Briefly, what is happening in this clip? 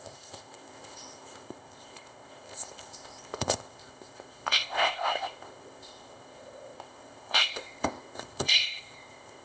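Light metallic clinks and taps as a steel vernier caliper and a piston are handled against an aluminium two-stroke motorcycle cylinder and set down on the bench. About eight scattered knocks, several ringing briefly.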